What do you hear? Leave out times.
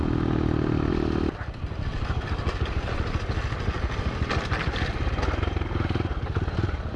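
Pit bike engine running under way, close to the rider, its pitch rising and falling with the throttle.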